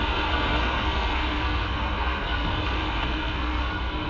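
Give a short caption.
Motorcycle engine running steadily while riding, with road noise.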